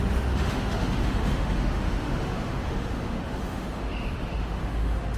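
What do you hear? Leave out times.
City street traffic.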